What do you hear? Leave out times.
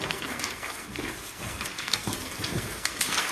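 Paper ballots rustling as sheets are flipped, slid and laid down on a table, in short irregular scratchy swishes.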